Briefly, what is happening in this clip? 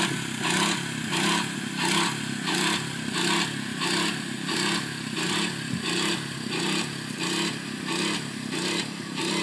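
Walk-behind airless paint striping machine running.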